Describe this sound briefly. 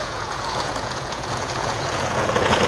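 Twin electric motors and propellers of an Avios King Twin 1700 RC model plane taxiing.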